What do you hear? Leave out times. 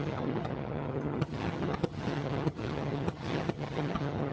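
A fireworks display.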